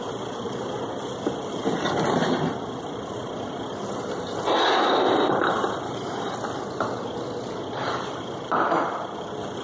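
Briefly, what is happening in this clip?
Ceramic coffee cups being set down on saucers and moved on a counter.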